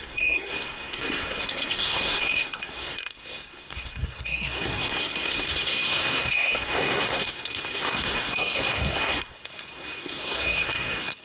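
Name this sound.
dog beeper collar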